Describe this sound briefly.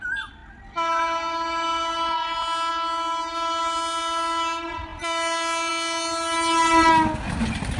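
Amrit Bharat Express train with WAP-5 electric locomotives: the horn sounds two long blasts.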